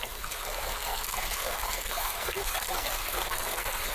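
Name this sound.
water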